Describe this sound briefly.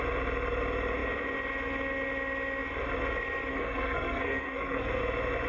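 John Deere 2305 compact tractor's three-cylinder diesel engine running steadily, close to the camera.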